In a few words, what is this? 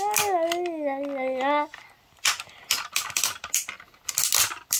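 child singing, plastic toy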